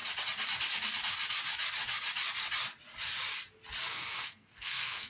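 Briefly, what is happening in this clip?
Paper tissue rubbing over laser-cut wooden truss parts, wiping off excess white glue from the joins.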